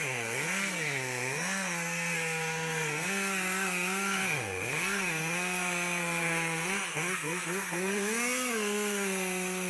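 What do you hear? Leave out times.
Two-stroke chainsaw cutting into the base of a standing tree trunk, its engine speed dipping and climbing back again and again as it works in the cut.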